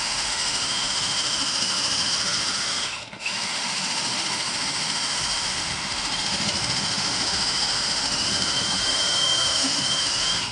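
Cordless drill running a step bit into a metal alternator tensioner arm, enlarging its bolt hole into an oblong slot. The motor's steady high whine drops out briefly about three seconds in, then runs on until it stops near the end.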